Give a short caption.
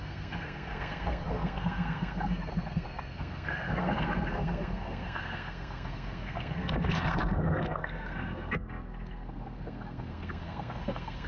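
Water sloshing and bubbling close around a diver at the surface beside a boat hull, in irregular swells over a steady low machine hum.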